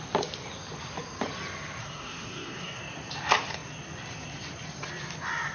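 Sharp clicks and knocks from the accessories and packaging of a DJI Mavic Mini drone kit being handled during unboxing. There are a few separate knocks, the loudest about three seconds in. Behind them is a steady high drone of crickets.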